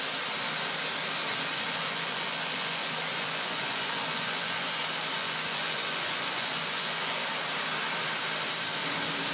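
Oxy-fuel cutting torch flame hissing steadily while it preheats the steel plate. Near the end the hiss changes abruptly as the cutting oxygen is turned on to pierce and start the cut.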